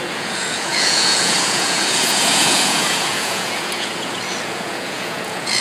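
Small waves washing onto a sandy beach as a steady hiss of water, swelling louder about a second in and easing again after about three seconds.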